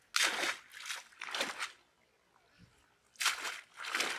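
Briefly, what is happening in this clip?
A wet cast net being handled and shaken on a muddy bank, splashing and sloshing water and mud.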